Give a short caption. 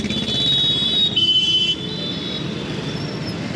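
Street traffic noise with vehicle horns honking.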